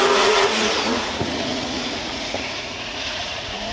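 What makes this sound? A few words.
race car engine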